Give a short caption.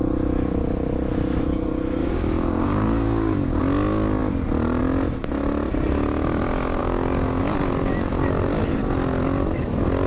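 Dirt bike engine running hard off-road, its revs rising and falling again and again with the throttle.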